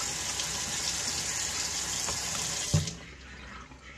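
Kitchen faucet running into a stainless steel sink, a steady rush of water. It stops abruptly about three seconds in, just after a short low thump.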